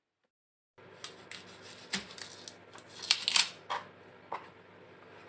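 Silence for about a second, then a knife cutting into a garlic bulb on a plastic cutting board: a run of sharp crunches, clicks and papery crackling of garlic skin, loudest in the middle, fading to a steady low background noise.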